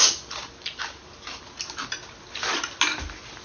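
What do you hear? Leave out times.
People eating pho noodle soup: a string of short, sharp slurping and sniffing noises, spaced irregularly, with a few light taps of utensils on bowls.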